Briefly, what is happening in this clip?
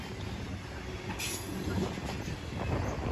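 Autorack freight cars rolling past close by: a steady rumble and rattle of steel wheels on rail.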